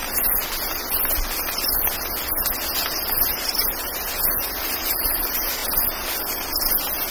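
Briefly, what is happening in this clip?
Rainforest insect chorus of crickets and cicadas, a steady high-pitched shrilling with fast pulsing, over the soft hiss of light rain and dripping.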